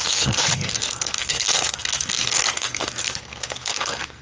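Crinkly red plastic wrapper being pulled open and unwrapped by hand: a dense crackling that thins out near the end.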